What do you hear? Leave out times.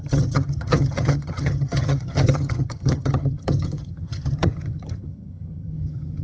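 A large fish flapping and thrashing on the plastic deck of a fishing kayak.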